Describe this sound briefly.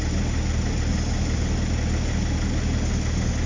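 An engine idling steadily, a low even hum.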